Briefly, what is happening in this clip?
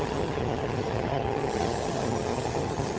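Shinkansen train moving along the station platform: a steady rumble and rushing noise.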